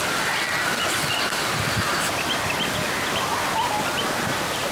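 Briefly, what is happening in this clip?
Outdoor ambience of birds calling.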